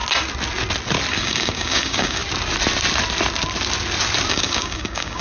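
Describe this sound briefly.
Plastic bubble wrap crinkling and crackling as it is handled and pulled away from items in a cardboard box.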